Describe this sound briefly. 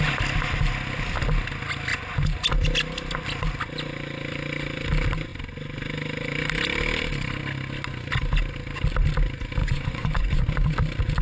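Dirt bike engine running and revving with the ride, heard from a helmet-mounted camera with wind noise over the microphone.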